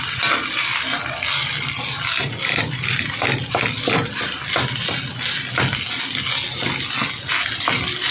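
Wooden spatula scraping and turning fried rice in an aluminium wok, in many short irregular strokes, over a steady frying sizzle.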